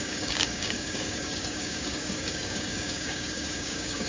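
A steady rushing noise, with a few faint crinkles of a plastic pouch being handled in the first second.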